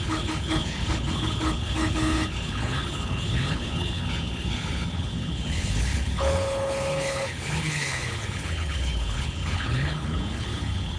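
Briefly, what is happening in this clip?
Vehicle horns of a column of off-road vehicles honking over and over, in short toots and longer blasts of differing pitches, over the steady running of engines.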